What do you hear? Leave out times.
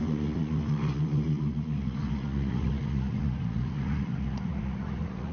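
P-38 Lightning warbirds' twin Allison V-12 engines running hard as the fighters roll past at speed on the runway.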